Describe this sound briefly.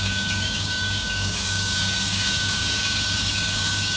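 Steady hum and hiss of commercial kitchen equipment, with a constant high-pitched whine over it.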